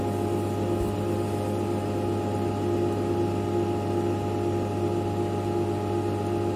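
HP 9825B desktop computer running a calculation: a steady machine hum made of several held tones, with no clicks or changes.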